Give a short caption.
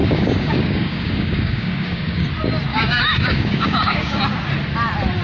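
Wind rumbling on the microphone.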